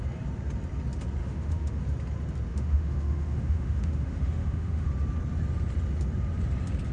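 Cabin noise of a CRJ-900 regional jet taxiing: a steady low rumble from its rear-mounted General Electric CF34 turbofans and the rolling airframe, with a faint engine whine rising slowly in pitch.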